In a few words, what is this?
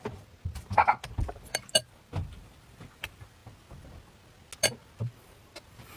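whisk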